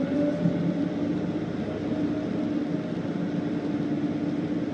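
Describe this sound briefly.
Tugboat's diesel engines running steadily under load while pushing a barge.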